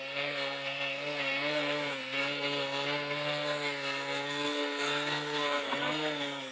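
Electric motor and propeller of a small aerobatic RC plane running steadily, holding the plane in a nose-up hover on its propeller; a buzzing whine whose pitch wavers slightly.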